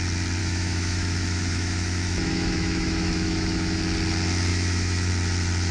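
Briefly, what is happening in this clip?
Paramotor engine and propeller running at steady cruise, a loud even drone with a hum.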